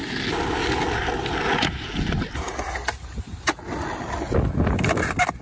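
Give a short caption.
Skateboard wheels rolling on concrete, broken several times by sharp clacks of the tail popping and the board landing.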